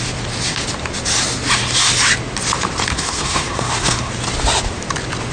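Hands rubbing and smoothing canvas fabric over cardboard: soft rustling and rubbing, strongest around one and a half to two and a half seconds in, with a few light clicks and taps.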